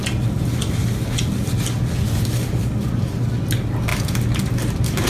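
Chewing a mouthful of burger, with scattered short wet clicks, over a steady low hum.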